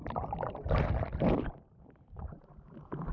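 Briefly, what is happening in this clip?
Water splashing and sloshing against a handheld waterproof action camera at the surface, with several sharp knocks and a low rumble as the camera is jostled.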